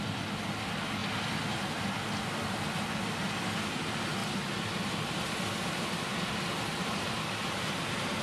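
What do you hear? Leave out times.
Claas Lexion 560 combine harvester threshing soybeans: its diesel engine and threshing machinery running steadily, growing gradually louder as the machine comes closer.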